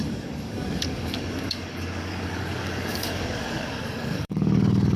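Light metallic clicks and taps of drum-brake shoes and return springs being worked loose by hand, over a steady low hum. After a sudden cut near the end, a loud engine runs close by with a fast, even pulse.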